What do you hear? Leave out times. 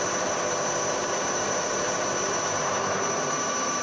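Hafco HM 54GV milling machine's end mill side-cutting an aluminium block, a steady high-pitched machining whine with squealing tones.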